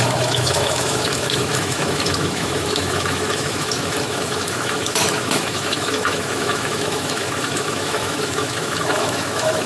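Ghevar frying in hot oil in a small steel pan, a steady bubbling sizzle. Two sharp clicks come a little over four and a half seconds in.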